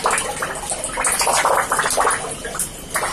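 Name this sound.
water splashing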